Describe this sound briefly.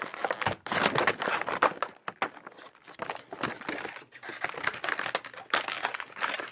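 Plastic packaging crinkling and crackling as it is handled and pulled apart to free a figure, a dense, irregular run of small clicks and rustles that comes and goes in waves.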